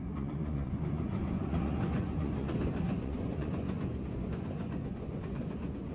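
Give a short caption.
A New York City subway train of R188 cars running on the Flushing Line's elevated track.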